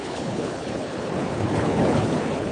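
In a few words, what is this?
rushing noise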